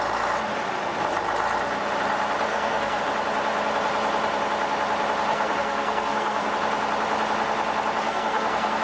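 Leyland Lion PSR1/1 bus's diesel engine idling steadily with an even, rhythmic pulse, just after start-up.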